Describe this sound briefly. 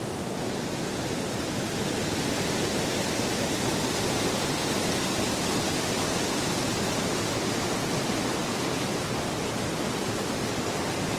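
Stream water cascading down a rocky waterfall.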